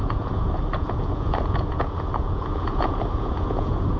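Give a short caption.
Car rolling slowly along a gravel road: a steady low rumble with scattered small clicks and pops from the tyres on the loose surface.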